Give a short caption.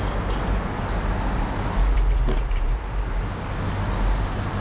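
Wind rumble and tyre noise on a bike-mounted action camera riding along a city street, with car traffic in the mix.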